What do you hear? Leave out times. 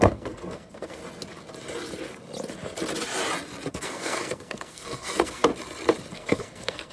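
A plastic snow shovel scraping and pushing through snow.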